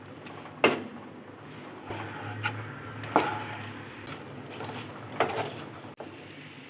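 A spatula stirring and turning raw plantain sticks in a nonstick pan, with a few sharp knocks of the spatula against the pan.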